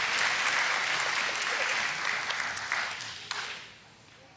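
An audience applauding; the clapping dies away about three and a half seconds in.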